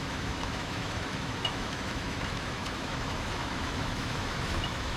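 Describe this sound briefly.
Rain and wind during a thunderstorm: a steady noise.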